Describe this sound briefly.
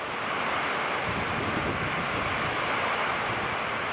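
Heavy rain pouring down with gusting wind through trees, the wind buffeting the microphone.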